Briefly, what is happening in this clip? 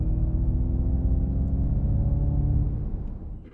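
Ford Mustang Mach-E (dual-motor electric drive) accelerating, heard inside the cabin: a whine from the electric drive rises steadily in pitch over a low road rumble.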